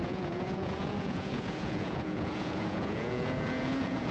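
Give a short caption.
Snowmobile engine running hard along a trail. Its pitch rises and falls again and again as the throttle opens and eases off.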